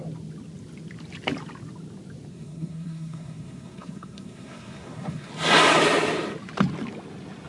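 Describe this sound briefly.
A fin whale's blow.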